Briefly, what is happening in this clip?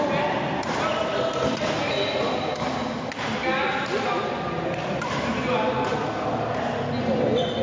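Badminton rackets hitting a shuttlecock again and again during a doubles rally, heard as scattered sharp hits, over almost continuous talking from people in the hall.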